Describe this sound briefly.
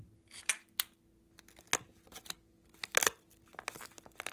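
Soft clay and slime squished, pressed and pulled out of a plastic palette by hand, giving sticky crackles and pops.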